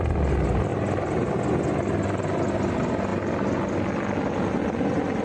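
Two military helicopters flying overhead: a steady noise of rotors and engines.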